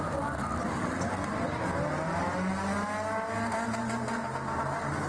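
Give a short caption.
Several compact figure-eight race cars running hard together, their engines revving up and down in overlapping rising and falling sweeps as they accelerate and lift.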